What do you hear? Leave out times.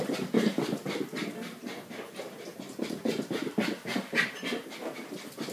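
A dog panting quickly and steadily, in short even breaths.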